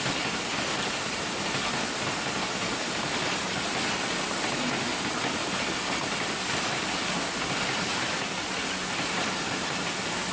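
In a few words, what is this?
steam locomotive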